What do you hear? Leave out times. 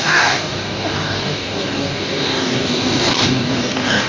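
A person breathing hard through the mouth, with short hissing and snorting breaths, reacting to the burn of extra-spicy noodles.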